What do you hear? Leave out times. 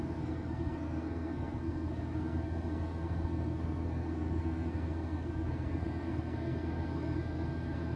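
Steady cabin drone of a Boeing 737-800 in flight, heard from inside the cabin: its CFM56 turbofan engines and the airflow make a deep rumble with a few faint steady whining tones.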